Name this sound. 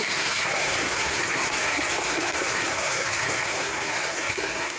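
creek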